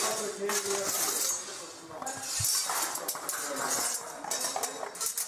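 Steel practice swords clashing again and again in sword-and-buckler sparring, several pairs at once, giving irregular sharp metallic clinks and scrapes.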